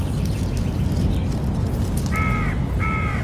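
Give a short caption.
A crow cawing.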